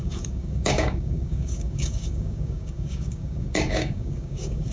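Wooden knitting needles and yarn being worked through knit stitches: faint rubbing and light ticks, with two sharper clicks, one about a second in and one near four seconds.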